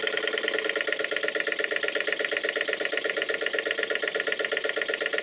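Small oscillating-cylinder model steam engine running on compressed air, its exhaust puffing in a fast, even rhythm. The sound is faint.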